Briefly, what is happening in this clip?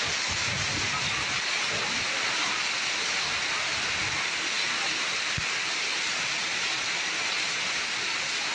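Heavy rain mixed with hail falling on pavement and standing water: a steady hiss, with a few low thuds.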